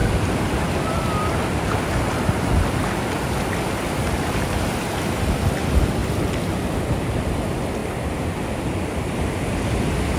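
Ocean surf washing onto the beach in a steady rush, with wind buffeting the microphone and adding a fluctuating low rumble.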